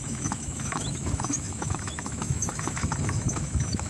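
Hooves of a pair of red mules clip-clopping on paved road as they pull a wagon at a walk: a steady, uneven patter of many overlapping clops.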